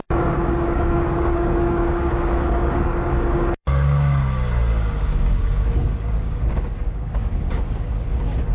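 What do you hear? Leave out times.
Japanese kei mini-truck's small engine and road noise in the cab while driving.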